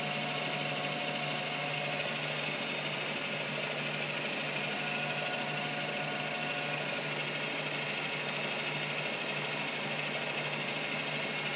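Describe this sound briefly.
Metal lathe turning a steel shaft, an insert-tipped cutting tool taking a steady cut.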